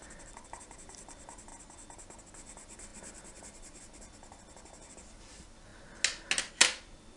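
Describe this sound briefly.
A Derwent metallic watercolour pencil rubbing faintly on paper, pressed hard to burnish the colour.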